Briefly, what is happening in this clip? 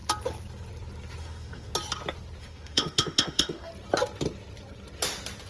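A metal spatula stirring chicken in masala inside a metal cooking pot, knocking and scraping against the pot's side in irregular clinks.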